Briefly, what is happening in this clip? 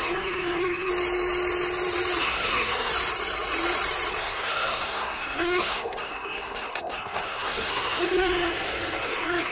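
Huina 1594 remote-control excavator's small electric motors and gears whining as it works.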